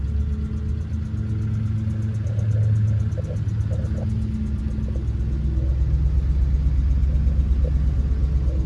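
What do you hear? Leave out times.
1940 Ford pickup's flathead V8 running steadily at idle.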